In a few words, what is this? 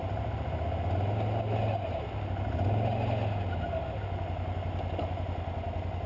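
ATV engine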